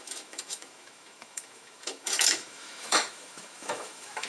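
Light clicks and taps of small metal hardware being handled at a drum shell's rim. A brief scrape comes about two seconds in and a sharp tap about a second later.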